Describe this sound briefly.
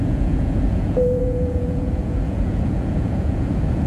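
Steady airliner cabin noise on descent.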